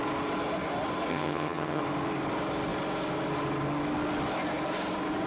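A boat's engine running with a steady, even drone.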